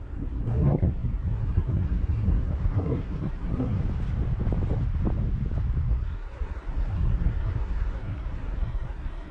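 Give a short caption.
Strong wind buffeting the microphone, a heavy low rumble that rises and falls in gusts.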